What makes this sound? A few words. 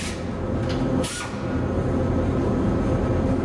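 air tool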